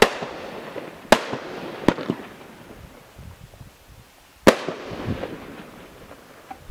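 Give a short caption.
Alien Brand 'Erupting Volcano' firework cake firing.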